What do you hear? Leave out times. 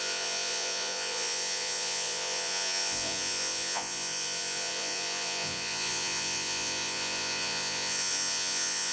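Used-tyre bead wire pulling machine running with a steady motor whine.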